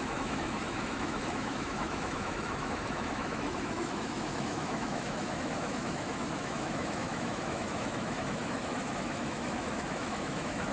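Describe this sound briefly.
Yongwon SP300 Super cone crusher (M type) running at 1050 rpm and crushing rock, together with the conveyors carrying the crushed stone: a steady, loud mechanical din.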